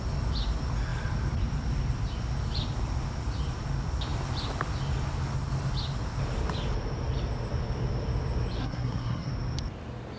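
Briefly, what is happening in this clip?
Outdoor ambience.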